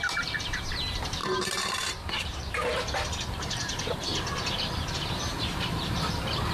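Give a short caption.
Metal utensils clinking against a cooking pot.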